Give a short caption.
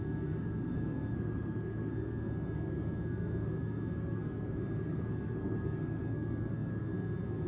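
Boeing 757-200 cabin noise in flight: a steady roar of the jet engines and rushing air, heard from a main-cabin window seat, with a thin steady whine riding above it.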